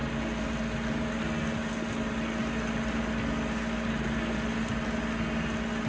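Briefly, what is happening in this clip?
John Deere 6130R tractor's four-cylinder diesel running steadily while its side-mounted boom mower spins through the roadside grass, an even, unbroken hum.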